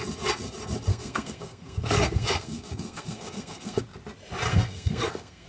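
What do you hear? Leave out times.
Wire wool scrubbing paint off a chrome bicycle rim.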